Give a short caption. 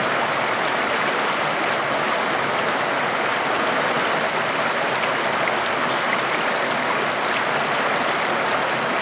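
River rapids rushing steadily, an even noise of fast-moving water.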